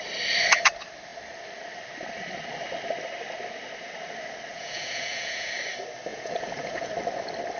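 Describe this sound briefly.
Scuba diver breathing through a regulator underwater.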